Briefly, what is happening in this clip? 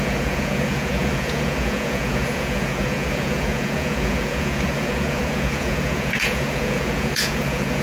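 A man drinking quietly from a plastic shaker bottle over a steady low room hum.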